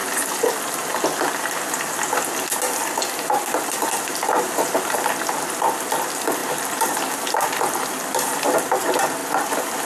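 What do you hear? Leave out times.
Sliced dry fruits frying in hot ghee in a small steel saucepan: a steady sizzle.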